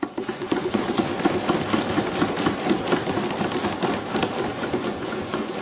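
A hall full of people applauding, a dense, steady patter of many hands and desks that starts just after the speaker's words of congratulation end.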